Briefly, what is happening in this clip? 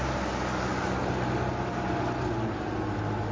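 Sonalika 75 HP tractor's diesel engine running steadily under load while pulling a 4-foot rotavator through the soil.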